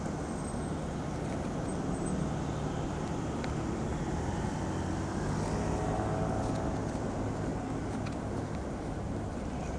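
City street ambience: a steady low rumble of road traffic, with a car passing close by near the middle.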